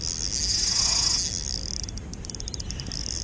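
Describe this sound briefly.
Spinning reel's drag buzzing in bursts as a hooked Australian salmon pulls line.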